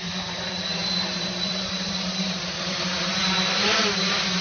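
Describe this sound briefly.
V-tail quadcopter's electric motors and propellers running with a steady buzz. The buzz grows louder through most of the stretch.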